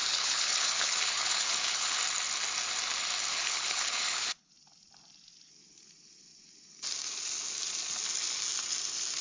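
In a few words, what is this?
frying pan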